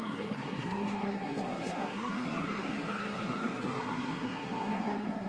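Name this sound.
siren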